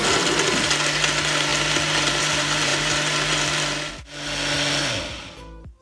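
Countertop blender running at full speed, churning yogurt, mango pulp, water and ice cubes into mango lassi, with a steady motor hum under the churning. It runs for about four seconds, cuts out for a moment, runs again for about a second, then winds down as the motor stops.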